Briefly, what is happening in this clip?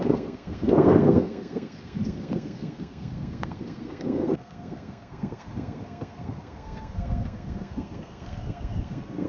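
Wind buffeting an outdoor microphone in irregular gusts.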